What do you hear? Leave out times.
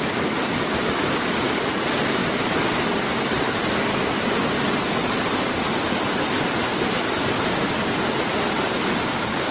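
Steady rushing of running water, an even noise that holds at the same level with no breaks.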